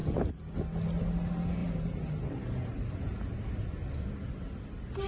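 Engine and road noise inside a moving Chevrolet car's cabin, with a steady low engine drone for the first couple of seconds. A car horn starts sounding near the end.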